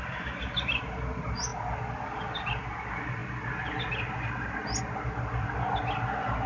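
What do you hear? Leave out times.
Small birds giving short, scattered high chirps over a steady low rumble.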